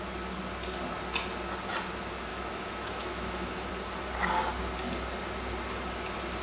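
Computer mouse button clicking: about eight sharp, quiet clicks, three times in quick pairs like double-clicks. A soft rustle comes about four seconds in.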